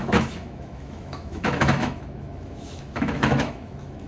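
Golf balls being scooped up with a long-handled shovel off the floor of a golf simulator bay: the shovel scrapes and the balls clatter into it in three short bursts about a second and a half apart.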